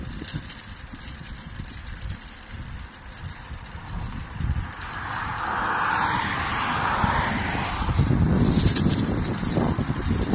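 Wind buffeting the microphone over the rolling noise of cross skates running fast down an asphalt road. A car passes in the opposite lane about midway, and the wind rumble grows louder after that.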